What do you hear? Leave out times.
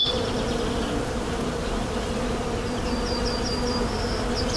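Hundreds of honey bees foraging together make a steady hum.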